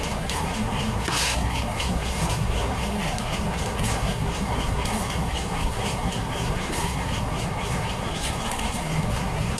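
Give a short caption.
A steel spoon clinking and scraping against a ceramic bowl while eating.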